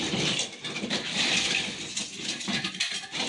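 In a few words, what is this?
ornaments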